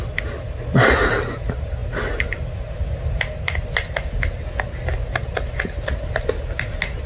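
Fingers scratching and preening the pin feathers on a toucan's head: faint, irregular little clicks and crackles, thickest in the second half, after a brief soft rustle about half a second in.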